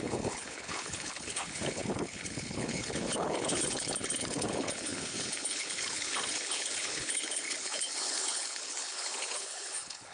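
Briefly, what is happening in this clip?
Mountain bike riding fast over rough dirt and gravel: tyres crunching over loose stones, with a constant rattle and clatter from the bike.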